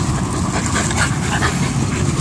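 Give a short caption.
A Boston Terrier puppy and another puppy play-fighting: scuffling and dog sounds during close-up wrestling.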